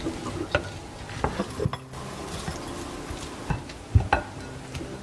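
A rice paddle stirring and pressing cooked rice with seasoning in a glass bowl: soft scrapes and irregular taps of the paddle against the glass, the loudest a little before four and a half seconds in.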